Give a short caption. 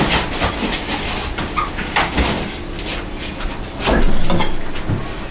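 Kitchen handling noises while food is being prepared.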